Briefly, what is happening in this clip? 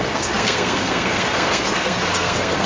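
Steady rain: a continuous even hiss with many small, sharp drop ticks scattered through it.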